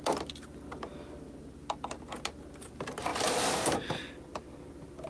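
Clicks and crackles of a clear plastic packaging tray being handled while the figure is cut loose from it, with one sharp click just after the start and a short rustle about three and a half seconds in. A steady low hum runs underneath.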